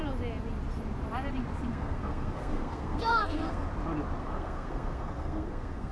Av. Panorama, Panorama, León, Gto., Mexico - Nieves de Panorama, 18 de junio 2021.
Panorama Icecreams, June 18, 2021.
There is a street stand where you can gen icecreams from natural fruits made by the Mr. who attends you at the business. His name is Mickey.
I made this recording on June 18th, 2021, at 6:01 p.m.
I used a Tascam DR-05X with its built-in microphones and a Tascam WS-11 windshield.
Original Recording:
Type: Stereo
Es un carrito de nieves hechas de frutas naturales por el mismo señor que te atiende. Se llama Mickey.
Esta grabación la hice el 18 de junio de 2021 a las 18:01 horas.
Guanajuato, México, 18 June, 18:01